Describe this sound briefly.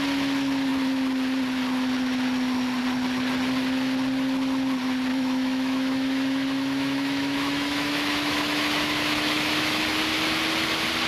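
2007 Yamaha FZ6n inline-four motorcycle engine with a Leo Vince exhaust running steadily at speed.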